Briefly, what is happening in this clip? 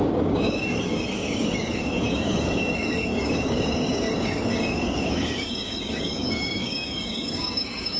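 An EF510 electric locomotive moving slowly through a freight yard, with a steady rumble and hum.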